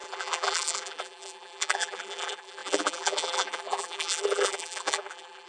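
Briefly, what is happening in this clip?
Cloth wiping and rubbing over the open antenna tuner's chassis and coils, with small sharp handling clicks, over a low steady hum.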